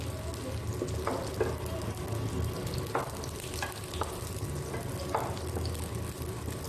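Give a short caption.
Oil sizzling in a non-stick wok as fried potato and green jackfruit pieces are lifted out with a spatula.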